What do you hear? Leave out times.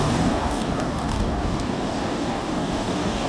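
Waves of a rough sea (about a metre high) breaking on the shore: a steady rushing wash.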